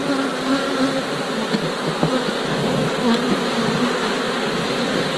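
Honeybees buzzing around an open hive during an inspection, single bees passing close with short wavering hums that come and go. A few light clicks sound about one and a half to three and a half seconds in.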